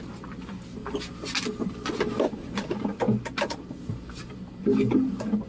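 Handling noise from an acoustic guitar being strapped on and a player sitting down: a string of irregular clicks, knocks and rubs, the loudest about halfway through.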